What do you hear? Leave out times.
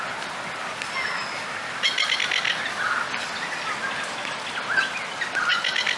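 Masked lapwing calling.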